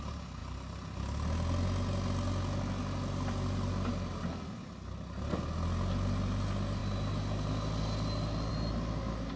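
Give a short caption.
JCB backhoe loader's diesel engine running as the machine works, its pitch rising and falling as it is throttled.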